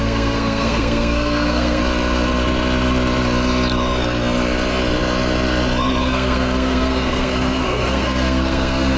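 Motorcycle engine running at a steady pace while riding, its pitch dipping briefly about seven and a half seconds in.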